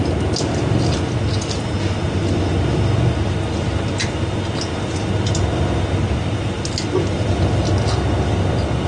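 A person eating fried noodles with chopsticks: slurping and chewing, with scattered light clicks of chopsticks on the plate, over a steady low background hum.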